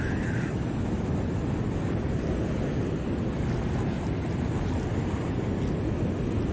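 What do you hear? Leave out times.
Steady rush of fast, churning water pouring through a lake spillway inlet, with wind buffeting the microphone.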